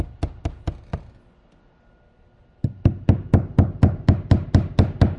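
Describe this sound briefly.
Hammer driving nails into the nail slots of a horizontal siding panel: a quick run of about ten lighter blows, a pause.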